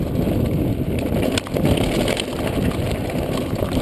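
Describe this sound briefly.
Wind rushing over the camera microphone and tyres crunching and rattling over rocky dirt as a Trek Remedy mountain bike descends a trail, with frequent small knocks from the bike.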